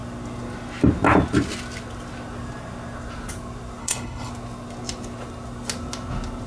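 Hand-handling noises on a wooden workbench: a quick clatter of sharp knocks about a second in, the loudest sound, then a few light clicks and taps as a roll of electrical tape and scissors are picked up and handled.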